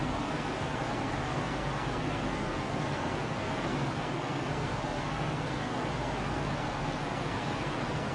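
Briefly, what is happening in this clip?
Steady, loud rushing noise with a low hum beneath it, unchanging throughout: the running machinery of a dyno room.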